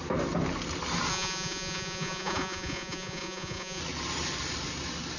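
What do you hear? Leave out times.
Banh xeo batter sizzling in a hot frying pan.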